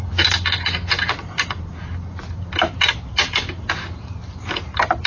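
Rapid metallic clicking and rattling from a nut being tightened on a bolt through a table leg's metal corner bracket, in three short runs of clicks.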